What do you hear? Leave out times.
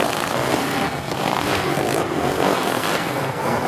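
A pack of racing three-wheeler ATC engines revving up and down together as the riders race over the jumps, in a continuous loud drone.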